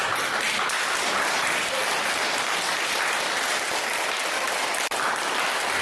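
Audience of children applauding: dense clapping breaks out suddenly at the start and goes on steadily.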